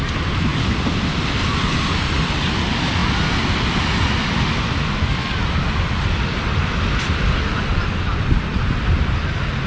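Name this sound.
wind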